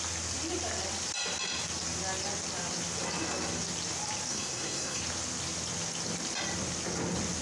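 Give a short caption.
Potato fries and green chillies sizzling steadily in hot oil in a karahi.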